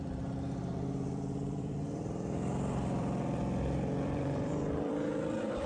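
A car's engine running loud under hard throttle as the car pulls away and accelerates, its pitch climbing near the end.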